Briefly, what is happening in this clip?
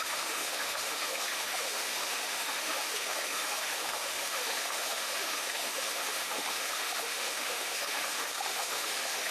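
Shallow brook babbling steadily, an even rush of running water with no breaks.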